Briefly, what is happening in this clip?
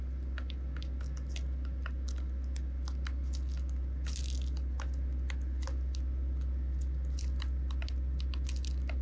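Eurasian tree sparrows pecking and cracking seed in plastic trays: an irregular run of sharp taps and crunches from beaks on the seed and tray, over a steady low hum.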